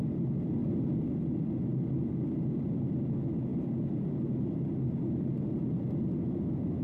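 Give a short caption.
Cabin noise of a Boeing 737-800 in flight: its CFM56-7B turbofan engines and the airflow over the fuselage make a loud, steady, low rumble without any change.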